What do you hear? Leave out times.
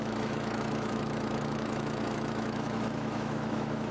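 1999 Murray rear-engine riding mower's 12 hp Briggs & Stratton engine running steadily while mowing grass.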